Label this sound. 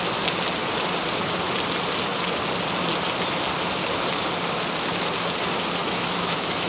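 rain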